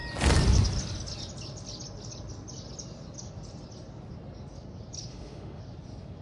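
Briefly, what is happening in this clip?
Silverbills chirping: many short, high, thin calls scattered throughout, over a steady low background hum.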